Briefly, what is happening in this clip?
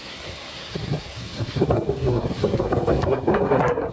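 A fertilizer spreader's small engine running.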